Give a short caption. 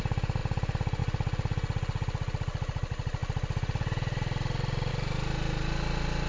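A BMW G310R's single-cylinder engine through its stock exhaust muffler, idling with the bike in neutral.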